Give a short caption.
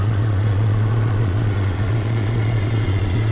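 Steady mechanical hum at constant speed, with one strong low tone and fainter higher tones over it, unchanging in pitch and loudness.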